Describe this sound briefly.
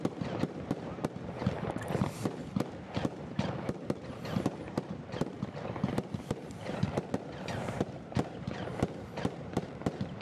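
Firework battery (cake) firing.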